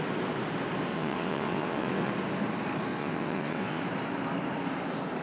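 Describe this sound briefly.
Street traffic noise: motor vehicles running along the road.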